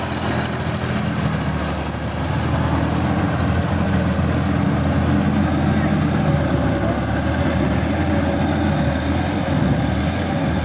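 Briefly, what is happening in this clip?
Sonalika DI 50 RX tractor's diesel engine running steadily as it pulls an implement through a flooded, muddy paddy field.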